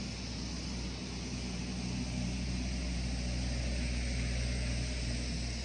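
A distant engine droning steadily, growing louder through the middle and easing off near the end, over a steady high hiss.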